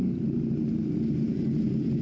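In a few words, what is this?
ATV engine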